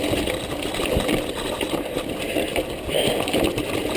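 Mountain bike rolling down a rocky singletrack: tyre noise on dirt and stone with frequent small knocks and rattles from the bike.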